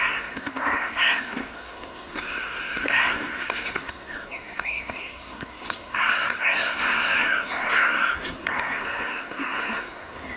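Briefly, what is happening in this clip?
Magpies chattering.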